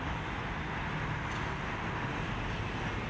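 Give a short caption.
Busy road traffic: trucks, cars and motorcycles passing in a steady, loud wash of engine and tyre noise.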